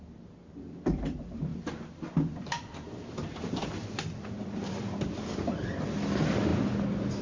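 Elevator car at a stop: a run of sharp clicks and knocks, one as a button on the car panel is pressed. Then a steady hum and a rising rushing noise over a couple of seconds as the doors open.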